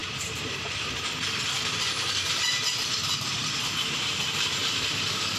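Passenger coaches of a train rolling past close by: a steady, loud rumble of steel wheels on the rails with clattering over the track.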